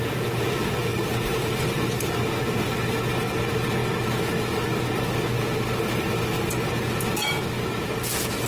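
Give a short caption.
Steady mechanical hum, like a kitchen appliance fan.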